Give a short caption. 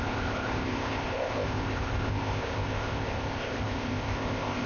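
Running sound inside a Seibu 2000 series electric train car, taken from above the car's line breaker under the floor: a loud, steady low rumble with a few constant hum tones over it.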